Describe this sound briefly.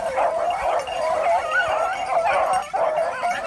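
A pack of scent hounds giving tongue together, overlapping yelping and baying calls that run on without a break, the cry of running hounds working a rabbit's scent.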